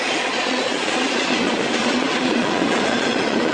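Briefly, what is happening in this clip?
Freight train cars rolling past close by: steady rolling noise of steel wheels on rail.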